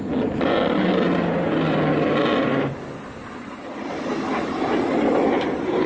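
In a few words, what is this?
jet aircraft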